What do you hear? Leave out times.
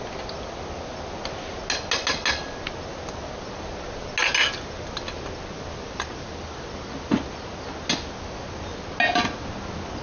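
Scattered sharp clinks and clatters of hard objects being handled.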